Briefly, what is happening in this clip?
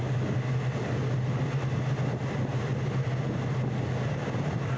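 Passenger express train running: a steady rumble of coach wheels on the rails with a low hum underneath.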